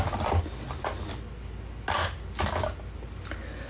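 A handful of light clicks and knocks of small objects being handled and set down, the loudest about two seconds in.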